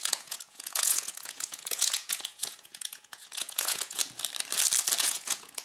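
Foil trading-card booster-pack wrappers crinkling as they are handled, with two louder stretches, about half a second in and again around four seconds in.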